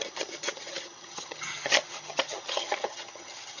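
Pocket knife cutting around a plastic motor-oil jug: irregular small clicks and crackles as the plastic gives way under the blade.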